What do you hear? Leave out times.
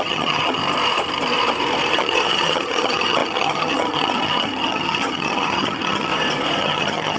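Steam traction engine running as it travels, towing a threshing drum, with a steady fast rhythmic beat and a steady high tone over it.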